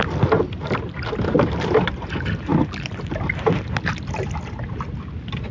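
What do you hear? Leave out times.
Irregular knocks and clatter from handling gear and catch in a small wooden outrigger fishing boat, over steady low wind and water noise.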